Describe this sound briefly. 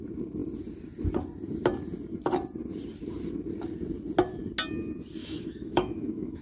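Metal spatula tapping and scraping against a cast-iron skillet as it chops and breaks up raw ground beef.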